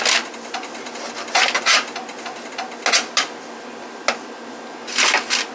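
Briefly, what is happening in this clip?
Knife blade tapping against a cutting board in short clusters of sharp clicks while cutting soft dough into squares.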